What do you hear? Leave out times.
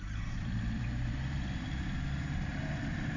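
Toyota Hilux camper's engine straining through deep muddy ruts.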